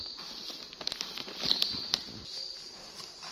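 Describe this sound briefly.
Plastic wrapping of a pack of disposable diapers rustling and crinkling as it is pawed and pulled at.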